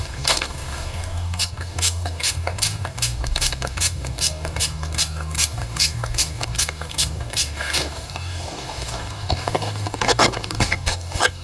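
Plastic grip film rustling and scraping as it is handled, then a hand pump spray bottle squirting water several times in quick succession near the end.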